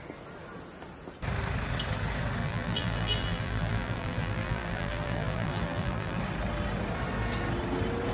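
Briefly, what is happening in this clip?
Street traffic noise with a steady low vehicle engine rumble.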